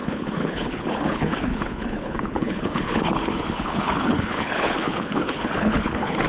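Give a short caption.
Mountain bike riding down a dry dirt trail strewn with leaves and stones: tyres crunching and the bike rattling over the ground.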